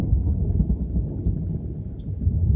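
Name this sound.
thunder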